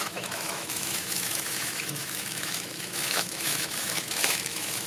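Tissue paper crinkling and rustling as hands unfold it from around a small wrapped gift, with a few sharper crackles.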